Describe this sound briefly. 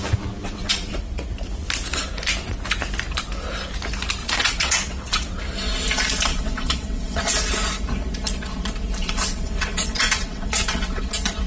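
Close-up eating sounds: wet chewing, lip smacks and many sharp clicks from a mouth full of food, with the rustle of an aluminium foil tray as food is picked up by hand.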